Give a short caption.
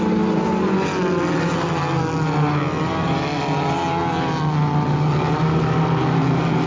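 Several Hornet-class compact race cars with four-cylinder engines running together in a dirt-track heat race. Their engine notes rise and fall as the cars accelerate down the straights and lift for the corners.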